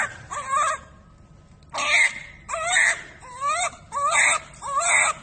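Newborn baby crying in short, repeated wails, about eight cries with quick breaths between them and a brief pause about a second in.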